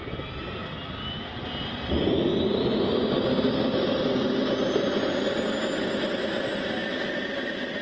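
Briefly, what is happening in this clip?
Jet turbine engine spooling up: a whine climbs steadily in pitch over a rushing roar.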